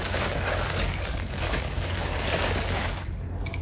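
Loud crinkling and rustling of a shiny plastic gift bag being rummaged through by hand, dying down a little after three seconds.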